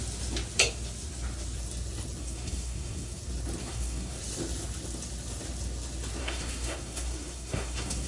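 Meat sizzling on a charcoal grill: a steady hiss over a low hum, with a few sharp pops from the fat, one about half a second in and a couple more near the end.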